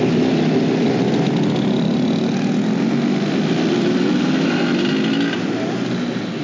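A tuk-tuk's small engine running steadily as it moves through city street traffic, with the general rumble of the traffic around it, easing off slightly near the end.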